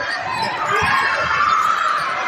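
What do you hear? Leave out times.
A basketball dribbling on a hardwood gym floor amid steady crowd chatter, echoing in a large gym.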